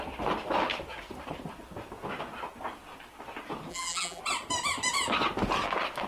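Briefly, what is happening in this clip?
Rubber squeaky dog toy squeaked over and over.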